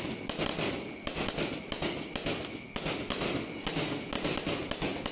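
Aerial fireworks bursting overhead in quick succession, about three sharp bangs a second, with no break between them.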